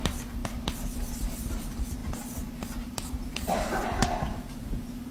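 Chalk writing on a chalkboard: a scatter of faint light ticks and scratches as letters are stroked out, over a faint steady low hum.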